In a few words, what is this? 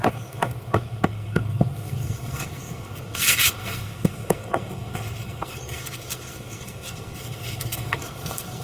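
tapping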